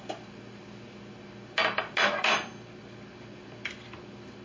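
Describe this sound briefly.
Dishes and cutlery clinking and knocking on a kitchen counter as pancakes are plated: irregular clicks and clatters.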